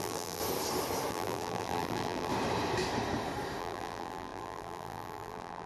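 Coaches of an Indian Railways passenger express running through a station at speed, wheels rumbling and rattling on the rails. The sound fades steadily as the tail of the train draws away.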